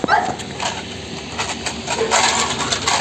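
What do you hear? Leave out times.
Belgian Malinois puppies scuffling about.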